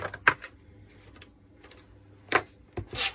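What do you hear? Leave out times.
Metal parts of a disassembled Makita HR2450 rotary hammer's striker and cylinder assembly being handled.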